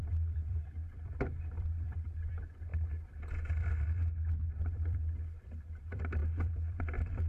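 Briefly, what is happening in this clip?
Alberg 30 sailboat under sail, with water rushing and splashing along the hull and wind buffeting the microphone in a constant low rumble.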